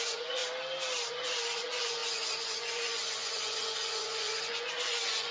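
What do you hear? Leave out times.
Angle grinder grinding steel, its motor whine sagging and recovering over and over as the disc is pressed into the metal and eased off.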